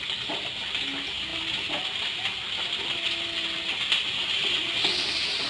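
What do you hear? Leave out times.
Shallots, garlic and green and red chilies sizzling in hot oil in a wok, stirred with a wooden spatula that scrapes and knocks against the pan.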